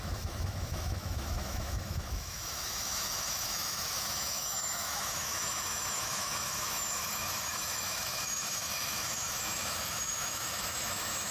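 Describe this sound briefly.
Drag-racing jet cars' turbine engines running with a steady roar and high whine.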